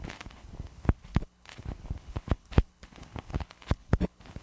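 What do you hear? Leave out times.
Irregular sharp clicks and taps, some louder than others, over a faint low hum.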